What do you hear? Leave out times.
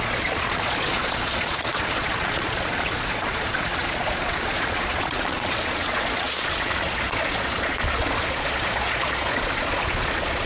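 Steady rush of a small woodland creek running over rocks and a low riffle.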